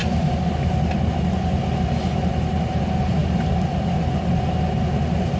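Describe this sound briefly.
Steady low hum of background noise, unchanging.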